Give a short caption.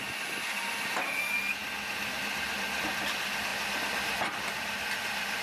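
A Fisher XLS snowplow's electric-hydraulic pump runs with a steady whine as the blade is angled and its wings are moved, over the truck's engine idling. The sound shifts briefly a few times as the blade moves.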